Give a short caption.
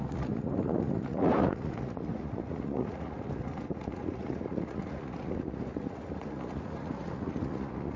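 Wind buffeting the phone's microphone over a steady rumble of traffic.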